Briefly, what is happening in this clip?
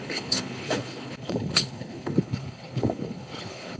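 Light clicks and taps of a steel try square being set down and slid along a wooden block, with a pencil scratching marking lines.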